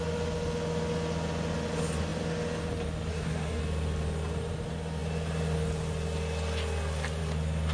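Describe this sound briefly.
Bobcat S220 skid steer's four-cylinder diesel engine running steadily.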